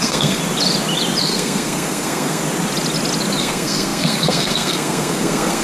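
A small songbird sings faintly in two short twittering phrases over a steady background hiss, with a few faint footsteps on the gravel track.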